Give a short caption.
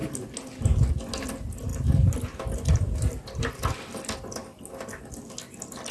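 Water running from a tap in a thin stream into a metal trough.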